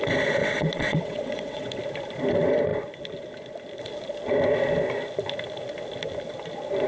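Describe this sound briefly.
Muffled water sloshing and splashing around a camera held just under the surface in shallow water.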